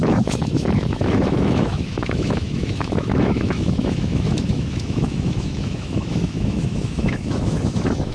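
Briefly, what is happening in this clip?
Wind rushing over the microphone on a small fishing boat.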